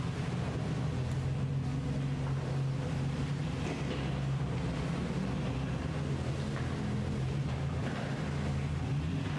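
Jeep Wrangler's engine running steadily at a constant low pitch.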